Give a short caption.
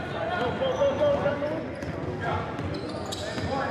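A basketball dribbled on a hardwood gym floor, thudding repeatedly, with indistinct voices calling out, all echoing in a large hall.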